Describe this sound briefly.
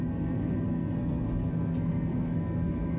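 Airliner's engines at takeoff power, heard from inside the cabin during the takeoff run and climb-out: a loud, steady rumble with a drone of several steady tones over it.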